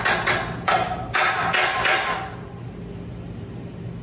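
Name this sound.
hammer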